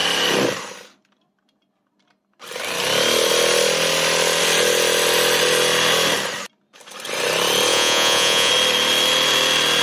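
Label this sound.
electric knife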